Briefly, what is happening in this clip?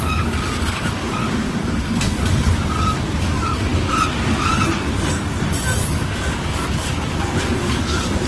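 Loaded coal hopper cars of a long freight train rolling past at low speed: a steady rumble of steel wheels on rail, with occasional clanks and faint wheel squeals.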